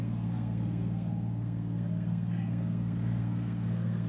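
A boat's engine running steadily under way, a loud, even low hum that does not change.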